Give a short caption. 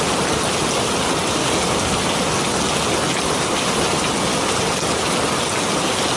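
Heavy rain falling steadily, an even hiss of drops with no break.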